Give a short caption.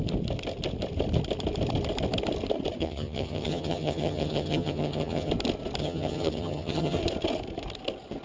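Mountain bike rolling over hexagonal paving stones: a steady rumble from the tyres with a fast rattle of vibration from the bike.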